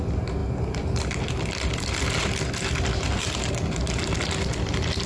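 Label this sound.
plastic bag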